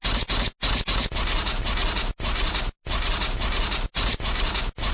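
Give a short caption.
Pen scribbling on paper in quick strokes, coming in bursts with short pauses between them: the sound of colouring in.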